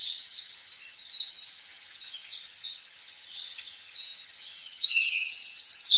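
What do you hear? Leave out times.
Songbirds singing in a forest, from a nature-sounds background track.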